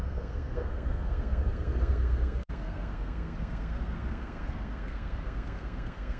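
Steady low rumble of city traffic, broken by a brief gap about two and a half seconds in.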